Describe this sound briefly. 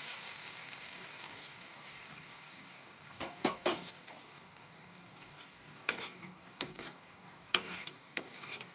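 Hot tempering in an aluminium kadai sizzling as rice starch water is poured in.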